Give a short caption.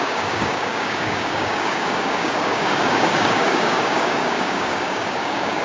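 Sea surf: waves breaking and washing up.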